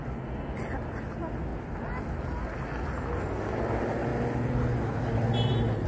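Steady outdoor rumble of wind and traffic with faint voices. A vehicle engine hum grows louder in the second half.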